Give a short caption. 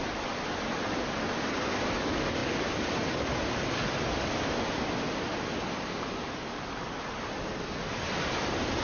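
Ocean surf.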